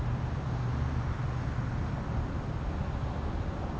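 Steady road and wind noise from a bass boat towed on its trailer at highway speed: a low rumble of tyres and rushing air with no breaks.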